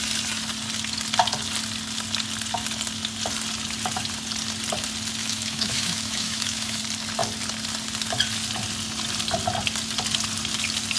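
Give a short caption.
Shrimp sizzling in hot grapeseed oil in a nonstick frying pan, with a wooden spatula scraping and tapping the pan now and then as they are stirred. A low steady hum runs underneath.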